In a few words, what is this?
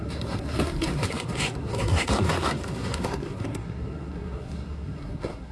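machine hum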